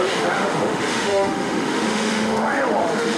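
A pack of modified stock car racing engines running at speed through a turn. Engine pitches rise and fall as cars pass, with one clear rise and fall about two and a half seconds in.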